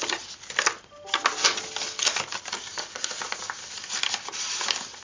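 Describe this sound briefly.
Paper rustling and crinkling in short, irregular strokes as tags and paper inserts are handled and pulled from a pocket in a handmade junk journal.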